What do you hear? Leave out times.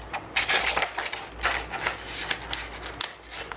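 Clear plastic transparency sheet crinkling and rustling as it is bent and pushed onto the pegs of a 3D-printed plastic face-shield frame, with many small plastic clicks and scrapes, over a steady low hum.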